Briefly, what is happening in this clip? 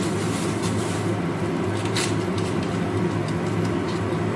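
Steady low machine hum, from a kitchen fan or appliance.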